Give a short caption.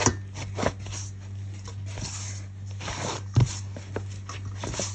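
Hand mixing and kneading flour dough in a steel bowl: soft, irregular squelches and knocks against the bowl, over a steady low hum.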